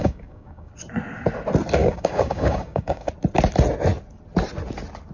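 A plastic-wrapped cardboard shipping box being handled: a scatter of knocks, taps and scrapes on the cardboard with some rustling, the loudest knock about two-thirds of the way through.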